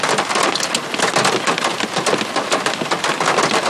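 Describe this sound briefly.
Rain pattering on the roof of a car, heard from inside the cabin as a dense, irregular stream of small ticks.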